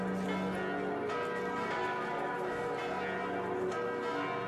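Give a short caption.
The six swinging bells of Chartres Cathedral ringing together in full peal (the plenum), with strikes overlapping continuously at a steady level. It is a reconstruction of the full six-bell peal, since only four of the six currently swing.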